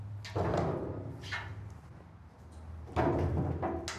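An aluminum stock trailer's escape door being handled and swung open. There are a couple of softer knocks, then a louder clatter of metal from about three seconds in.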